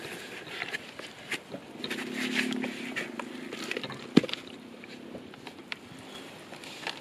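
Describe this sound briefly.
Hands pressing and scraping potting compost around a transplanted Cape gooseberry seedling in a plastic pot: soft rustling and crumbling of soil.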